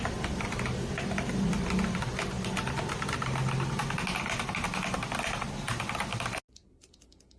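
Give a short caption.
Typing on a mechanical keyboard.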